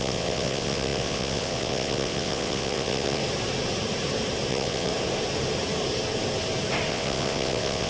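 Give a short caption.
Steady rushing hum of air-conditioning plant machinery, with a constant mid-pitched tone running through it and a couple of faint clicks.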